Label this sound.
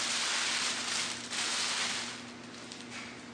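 tissue paper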